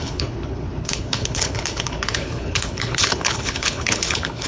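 Quick, irregular light clicks and taps of small plastic pregnancy-test kits and their packaging being opened, handled and set down. The clicks are sparse at first and come several a second from about a second in.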